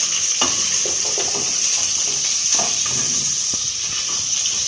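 Beef pieces sizzling in hot oil in an aluminium pot, stirred with a wooden spoon, with a few short knocks of the spoon against the pot.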